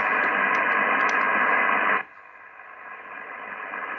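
Band noise hissing from an Icom IC-R8600 receiver tuned to 10-metre upper sideband: the unexplained noise the owner has been picking up. The hiss drops away sharply about two seconds in, then slowly builds back up.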